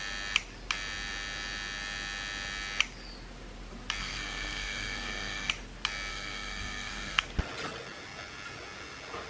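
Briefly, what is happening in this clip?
Steady electrical mains hum with a high whine of several steady tones over it, cutting out briefly several times.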